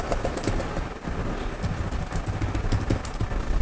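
Laptop keys on a newly replaced Dell Inspiron 15 7567 keyboard being pressed one after another, giving faint, quick, irregular clicks, several a second. The keys are being tested after the replacement.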